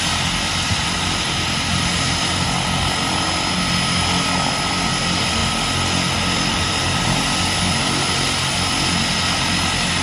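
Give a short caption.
de Havilland Canada DHC-6 Twin Otter's two Pratt & Whitney PT6A turboprop engines idling with the propellers turning: a steady propeller drone under a constant high turbine whine.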